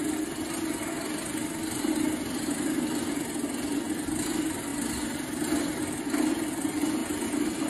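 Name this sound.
motor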